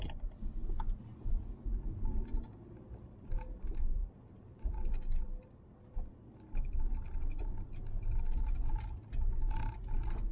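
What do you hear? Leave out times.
Suzuki Jimny JB64 driving over a rough gravel road, heard from inside the cabin: heavy low thumps from bumps and an irregular clatter of clicks and knocks from gravel and the body.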